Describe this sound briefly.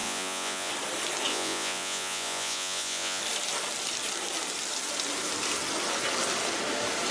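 High-pressure water jets from an automatic coach washing plant spraying against the side of a railway passenger coach: a steady hiss and splash of spray.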